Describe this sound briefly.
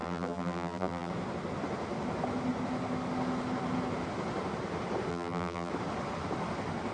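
A Cass Scenic Railroad train rolling along the track: a steady noise of wheels on rails that slowly fades as the train moves away.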